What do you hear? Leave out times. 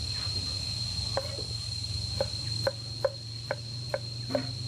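Kitchen knife chopping tomatoes on a cutting board.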